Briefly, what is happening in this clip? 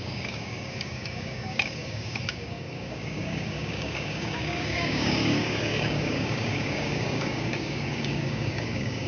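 Scattered metallic clicks and clinks of a socket wrench and steel wheel lug nuts as the nuts are loosened and taken off.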